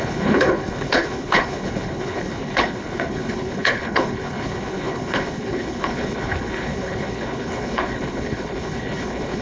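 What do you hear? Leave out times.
Spoon stirring food in a cooking pot, knocking against the pot in about nine sharp clinks at irregular intervals.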